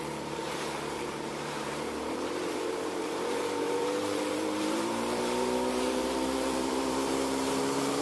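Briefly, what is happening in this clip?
A 40 hp Evinrude outboard motor driving a boat along at speed.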